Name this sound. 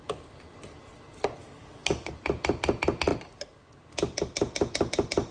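potato masher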